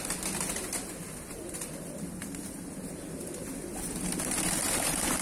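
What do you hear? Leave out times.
A large flock of domestic fighting pigeons cooing steadily, with flurries of wing-flapping as birds take off and land.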